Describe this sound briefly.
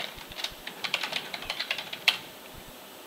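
Computer keyboard typing.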